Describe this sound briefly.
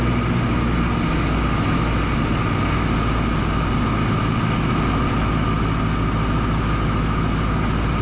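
Ford Tri-Motor's radial engines and propellers running steadily in cruise flight, heard inside the cabin, with a regular pulsing beat in the drone.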